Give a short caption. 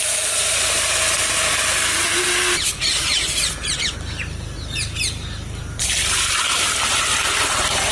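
Dry rice pouring from a sack into a metal pot.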